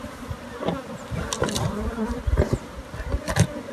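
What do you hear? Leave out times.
Flies buzzing steadily while spotted hyenas feed.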